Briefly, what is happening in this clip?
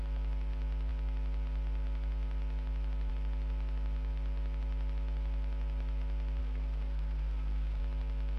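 Steady electrical mains hum: a low, unchanging hum with a stack of buzzy overtones and faint hiss, and no other sound.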